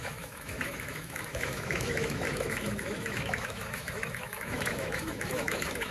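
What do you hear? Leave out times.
Crowd of spectators murmuring and chattering, over a steady hiss of rain.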